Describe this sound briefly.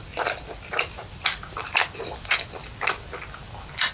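A person chewing and eating instant black-bean noodles, with many soft, quick, wet mouth clicks.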